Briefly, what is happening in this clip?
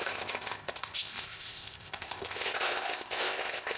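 Crushed mirror glass scattered by hand onto a canvas.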